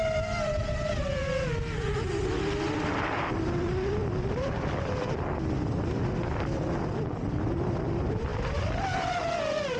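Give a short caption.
FPV quadcopter's brushless motors and propellers whining.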